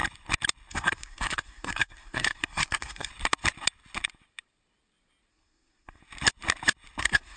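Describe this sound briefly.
GoPro HD HERO2 camera rattling and knocking in its back mount, which is held by a loose screw, as the dog carrying it runs: a dense stream of rapid clattering.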